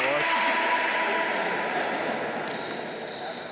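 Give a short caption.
Futsal ball being kicked and bouncing on a hard sports-hall floor, a few sharp thuds, with short high squeaks of sneakers on the court and players' voices calling, all echoing in the large hall.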